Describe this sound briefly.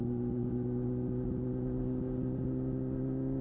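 BMW S1000RR inline-four engine through an Akrapovic exhaust, heard from onboard.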